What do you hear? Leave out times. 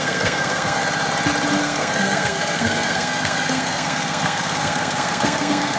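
Two-wheel hand tractor (power tiller) engine running steadily under load, with a fast, even chugging beat, as its cage wheels plough through a flooded rice paddy. Occasional knocks sound over the engine.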